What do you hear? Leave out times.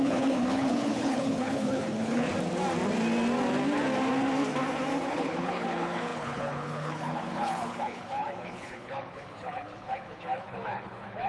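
Rallycross cars racing past, their engines revving hard and changing pitch as they accelerate and shift.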